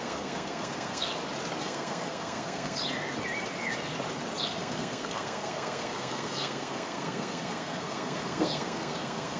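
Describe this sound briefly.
Steady rain falling on a plastic tarpaulin and grass, drops splashing into water pooled on the tarp.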